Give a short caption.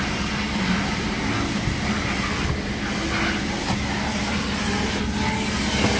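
Vacuum cleaner running steadily with a low hum as its nozzle sucks at the car's floor carpet.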